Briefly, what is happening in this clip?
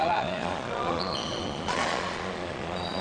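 Badminton rally in a large hall.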